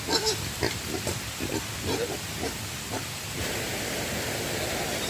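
A run of about a dozen short animal calls in quick, irregular succession, followed about three and a half seconds in by a steady hiss.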